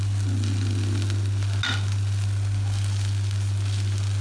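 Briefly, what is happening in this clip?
Omelette sizzling gently in a hot frying pan, with a steady low hum underneath.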